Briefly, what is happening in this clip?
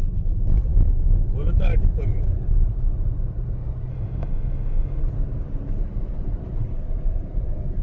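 Steady low rumble of a car driving on a dirt road, heard from inside the cabin.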